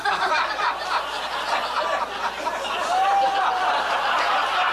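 Audience laughing and chuckling, with scattered voices mixed in.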